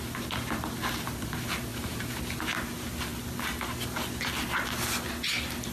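Small dog rolling and wriggling on its back on carpet: scattered short scuffs and rustles of fur and paws, with a slightly louder one at the start and a few longer ones near the end, over a steady low hum.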